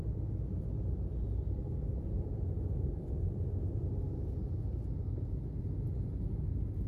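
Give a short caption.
Steady low rumble of a car being driven: road and engine noise heard from inside the cabin.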